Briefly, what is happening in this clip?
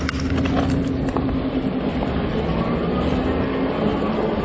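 Road noise from riding an electric bicycle among car traffic: a steady low hum under a rushing noise.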